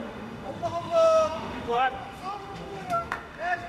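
Men's voices calling and shouting to one another on the pitch while a free kick is set up, with one short knock about three-quarters of the way through.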